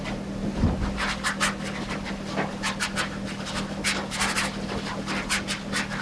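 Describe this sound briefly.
Paintbrush dabbing and scraping on a stretched canvas: faint, irregular scratchy strokes coming in quick flurries, over a steady low hum.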